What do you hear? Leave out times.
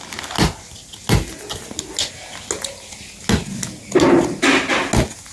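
A small cardboard product box being opened by hand: irregular sharp clicks and taps as the flaps and lid are worked, with some crinkling and tearing.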